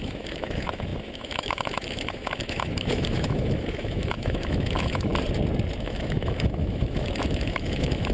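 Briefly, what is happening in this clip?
Mondraker Kaiser downhill mountain bike riding fast over a loose gravel trail: tyres crunching on stones, with constant rattles and knocks from the bike and low wind rumble on the microphone.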